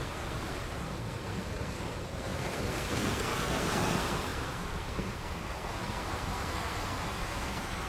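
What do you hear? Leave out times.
Ocean surf on a sandy beach.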